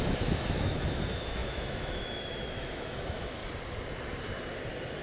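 Motorcycle at speed on a wet motorway: a steady rush of wind and tyre noise over the engine's drone, a little louder in the first second.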